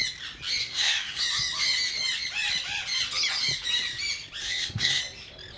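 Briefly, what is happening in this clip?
Parrots squawking: harsh, repeated calls almost without pause.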